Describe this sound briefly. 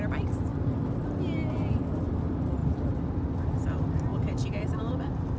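Steady low road and engine rumble inside a moving car's cabin, with faint voices over it.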